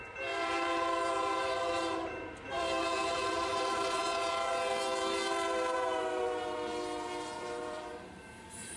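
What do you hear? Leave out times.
Union Pacific diesel freight locomotive's horn sounding several blasts at a grade crossing.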